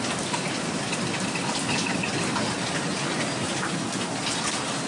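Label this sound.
rain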